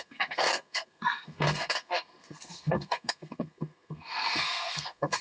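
Irregular small clicks and knocks of parts being handled on a workbench, the loudest a knock a little under one and a half seconds in. About three and a half seconds in there is a soft hiss lasting about a second, and a shorter one follows near the end.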